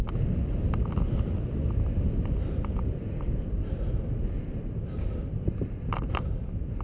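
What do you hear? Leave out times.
Bicycle riding fast on a concrete velodrome track, heard from a camera riding along: a steady rumble of wind on the microphone and tyres on concrete, with frequent short ticks and knocks.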